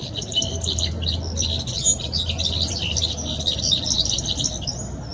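Brown-backed solitaire singing: a dense, fast run of high twittering notes lasting about five seconds, ending in a short sliding whistle.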